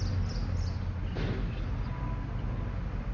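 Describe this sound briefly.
Steady low background rumble.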